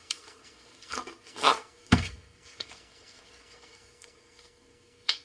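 Handling noises on a workbench: a brief rustle about one and a half seconds in, then a knock as a rocket motor liner tube is set down on the table, and a small click near the end.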